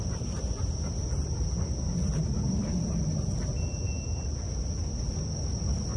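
A steady, high-pitched insect chorus drones on without a break, over a low rumble. A brief thin whistle sounds about three and a half seconds in.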